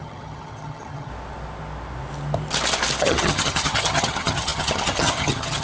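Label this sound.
water bottle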